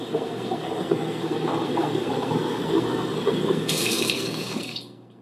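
Water running from a kitchen faucet into a drinking glass, a steady pouring sound that turns brighter for about a second near the end, then fades out.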